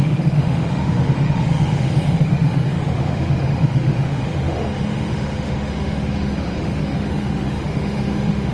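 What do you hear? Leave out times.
Inside a 2011 NABI 40-SFW transit bus, its Cummins ISL9 diesel engine and ZF Ecolife six-speed automatic transmission are running.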